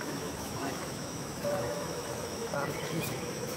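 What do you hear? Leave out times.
Insects buzzing steadily at a high pitch.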